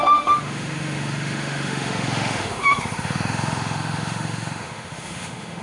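An electric level-crossing warning bell ringing rapidly, about six strokes a second, which stops about half a second in. After it, the low hum of a motorcycle and car engines idling at the crossing, with one short high chirp about two and a half seconds in.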